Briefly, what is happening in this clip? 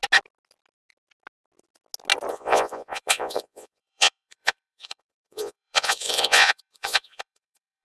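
Hand tools and loose metal parts clicking, tapping and scraping on a steel workbench while a portable generator is worked on by hand. The sounds come in irregular bursts.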